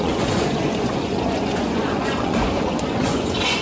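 Water boiling hard in a large wok: a steady bubbling hiss.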